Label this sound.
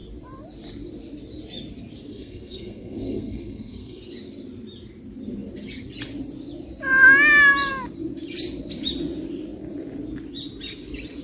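cat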